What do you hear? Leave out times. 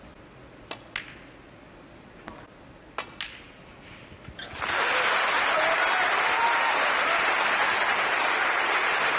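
Snooker balls clicking sharply as shots are played.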